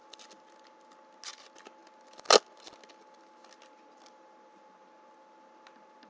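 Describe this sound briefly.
Hockey trading cards shuffled and flicked through by hand: faint scattered scratches and ticks of card on card.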